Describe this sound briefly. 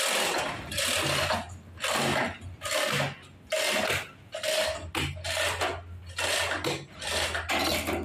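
Manual chain hoists lifting a heavy trembesi log.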